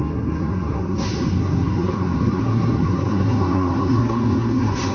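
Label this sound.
locomotive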